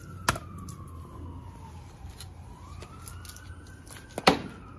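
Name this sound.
siren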